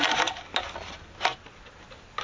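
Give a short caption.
Green bamboo being cut and split with a large knife: irregular chops and splitting cracks in short bursts.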